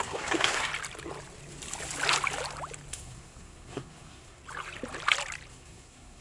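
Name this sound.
wading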